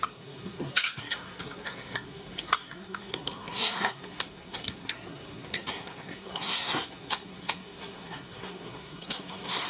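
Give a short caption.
Close-miked eating sounds: wet chewing and slurping of wide flat noodles and rice, with chopsticks clicking against a glass bowl, over a steady low hum.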